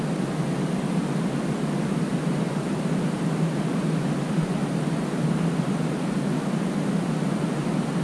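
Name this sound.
fishing tackle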